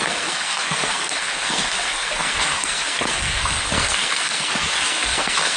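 Shallow stream running over flat bedrock, a steady wash of water. A few soft low thumps come about halfway through.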